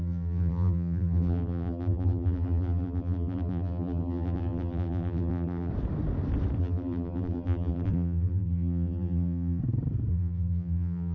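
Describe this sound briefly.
Off-road motorcycle engine heard from the bike's own onboard camera, running under way.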